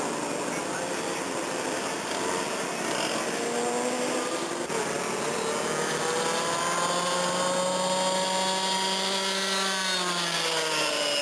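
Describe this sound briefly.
Comer 80 two-stroke cadet kart engine at speed.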